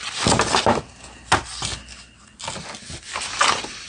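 Printed cross-stitch pattern sheets rustling and crinkling as they are handled and shuffled: a run of short rustles, with the sharpest crackles just over half a second in.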